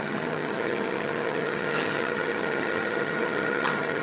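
Steady fan hum and hiss of running computer and network equipment, with a constant mid-pitched whine; a second, higher whine joins about one and a half seconds in, and there are two faint clicks.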